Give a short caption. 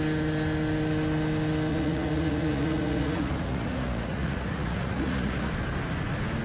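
Sherco 300 two-stroke supermoto engine running hard at road speed, with wind rushing over the microphone.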